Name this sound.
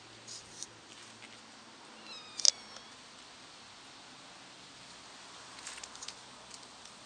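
kitten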